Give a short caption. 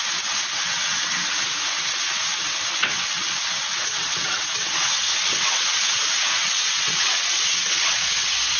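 Dal vadas and potato pieces sizzling in spiced oil in a non-stick kadai, with a spatula stirring and scraping through them.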